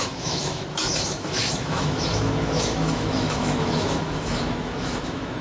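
Scattered small metallic clicks and scrapes as screws are worked loose from the rusted sheet-steel top of a small gas forge.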